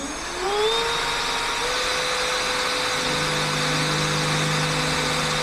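Milwaukee M18 cordless drill boring a pilot hole into an aluminum window frame: the motor spins up with a rising whine, then runs at a steady high whine, with a lower drone joining about three seconds in as the bit works through the metal.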